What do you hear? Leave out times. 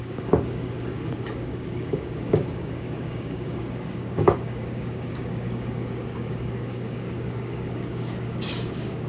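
Kitchen handling noises.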